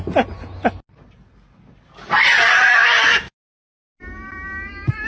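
A cat hisses loudly for just over a second. After a short pause it gives a drawn-out yowl, rising slightly in pitch.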